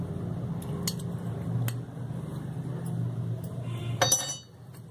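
A spoon tapping against a glass mixing bowl as yeast is added to flour: a few light taps, then one sharp ringing clink about three and a half seconds in. A steady low hum runs underneath.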